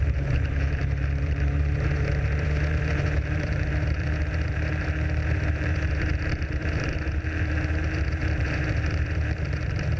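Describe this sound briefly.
Motorcycle engine running under way, with a steady rush of wind and road noise.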